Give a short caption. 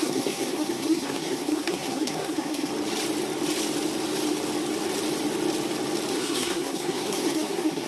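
Diced beef, onion, peppers and garlic sizzling in a hot skillet as a wooden spatula tosses and scrapes through them, over a steady low hum.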